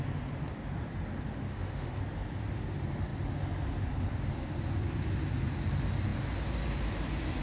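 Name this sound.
ambient rumble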